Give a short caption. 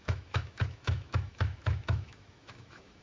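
Paint dauber dabbed repeatedly through a plastic stencil onto a paper journal page.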